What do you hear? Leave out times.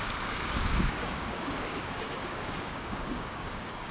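Wind buffeting the microphone over small waves lapping a rocky lakeshore, a steady rushing noise.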